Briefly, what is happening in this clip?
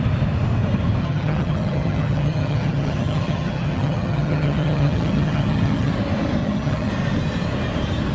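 Diesel locomotive air horn sounding a chord of several tones.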